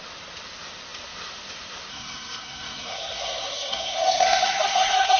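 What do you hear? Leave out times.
Approaching steam train heard as a steady hiss and rumble.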